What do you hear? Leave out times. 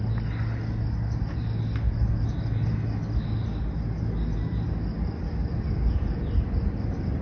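Dawn ambience: a steady high-pitched drone of crickets and other insects, with scattered short bird chirps, over a low steady rumble.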